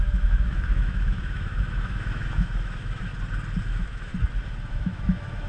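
Motorcycle engine running at low speed on a rough dirt track, a steady low rumble with a few short knocks partway through.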